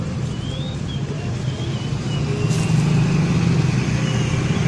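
Motorcycle engine idling steadily in the street, with faint high wavering chirps over it and a brief hiss about two and a half seconds in.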